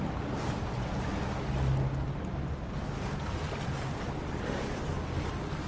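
A steady low rumble of background noise with a faint low hum, swelling slightly about two seconds in.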